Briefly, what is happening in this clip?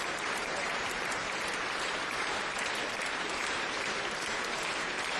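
Audience applauding steadily: a continuous, even wash of many people clapping.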